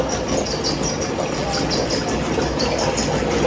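Water sloshing and trickling around men wading in a water-filled channel and working a fishing net through it.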